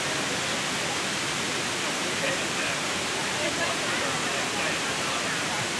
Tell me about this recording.
Sounds from the artificial waterfall on Paley Park, a small pocket park designed by Robert Zion (1967).